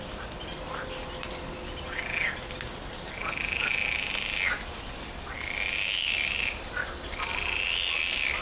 Moorlinse, Buch, Berlin - S-Bahn, frogs, geese
after the rain at Moorlinse pond, frogs and geese, a S-Bahn passing by, distant traffic noise from the Autobahn
(SD702, Audio Technica BP4025)